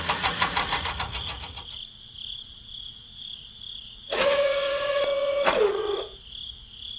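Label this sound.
toy excavator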